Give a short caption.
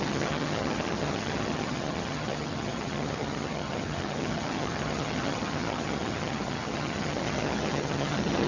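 Steady rushing noise of ocean surf, slowly swelling and easing.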